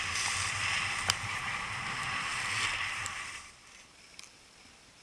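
Skiboards sliding and carving over snow: a steady hiss with a low rumble underneath, which drops off sharply to a faint hiss about three and a half seconds in.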